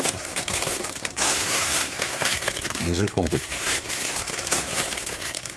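Thin clear plastic bag crinkling and rustling continuously as a packaged figurine inside it is lifted and handled, with many small irregular crackles.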